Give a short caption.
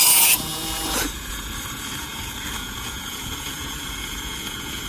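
Bench grinder's wheel grinding rust off a steel chisel.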